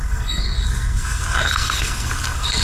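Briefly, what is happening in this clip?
Outdoor ambience: a steady low rumble.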